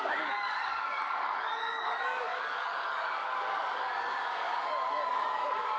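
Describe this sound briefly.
Spectators in a large indoor hall cheering and shouting, many voices at once, the din holding steady.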